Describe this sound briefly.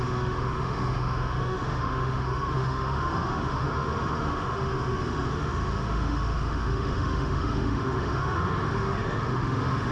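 Jet ski engine running steadily at speed, with water rushing and spraying off the hull.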